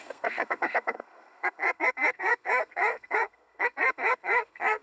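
Mallard duck call blown by a hunter. A fast chattering run of short clucks lasts about a second, then after a brief pause comes a steady series of about fifteen loud quacks, roughly four a second. It is calling to circling mallards to bring them in.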